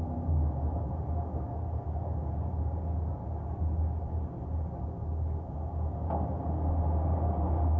South Haven Lighthouse, South Haven, Michigan, USA - South Haven Lighthouse Geophone
Geophone recording from South Haven Lighthouse
Van Buren County, Michigan, United States, 23 July 2022